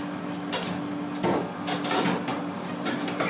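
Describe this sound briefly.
Knocks and clatter in a stainless steel kitchen sink as a large pike conger is handled, over a steady low hum.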